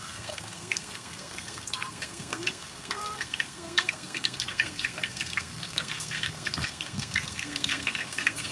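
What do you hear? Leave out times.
A rice-flour-battered shrimp fritter deep-frying in hot soybean oil in a wok, the oil sizzling and crackling steadily.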